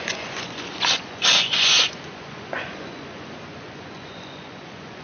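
Aerosol can of PFC Earth Scent gear lubricant spraying onto a knife blade: a short hissing puff, then a longer hiss of about half a second.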